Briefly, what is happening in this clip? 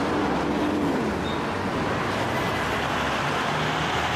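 Road traffic with a heavy vehicle's engine running.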